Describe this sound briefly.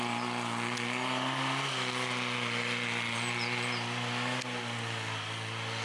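Engine of a 4x4 off-roader driving through snow, its pitch rising and falling with the throttle.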